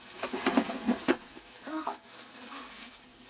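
Rustling and crinkling of a plastic bag and clothing as two people scuffle on a floor, in irregular bursts, strongest about half a second in.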